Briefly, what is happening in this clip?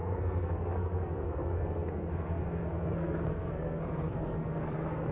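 Helicopter lingering nearby out of sight: a steady low drone of rotor and engine.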